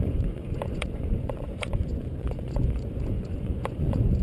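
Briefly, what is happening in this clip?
Mountain bike riding down a dirt forest trail: a continuous low, uneven rumble of tyres on the ground, with frequent sharp clicks and rattles as the bike jolts over roots and bumps.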